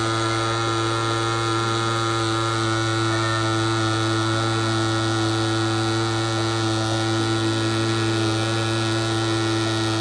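Rhein EM145 wireless rotary pen tattoo machine running steadily, a constant motor hum, while its needle lines into practice silicone at a slightly raised voltage.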